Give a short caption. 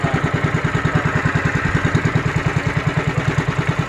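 Small engine of a motorized outrigger boat running steadily at cruising speed, its firing an even, fast beat.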